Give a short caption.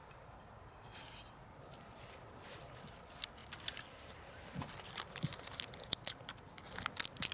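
Hands tearing and crumpling dry bark tinder and snapping small twigs while laying a fire.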